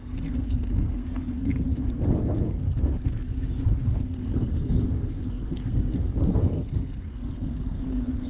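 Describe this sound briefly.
Wind buffeting and rumble on a GoPro Hero 7's microphone during a bicycle ride along a canal towpath, with a steady low hum throughout.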